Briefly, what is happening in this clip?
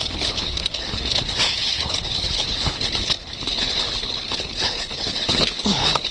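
Downhill mountain bike descending a rough, stony dirt trail: constant wind rush on the microphone with continual clatter and rattling of tyres and frame over stones and bumps.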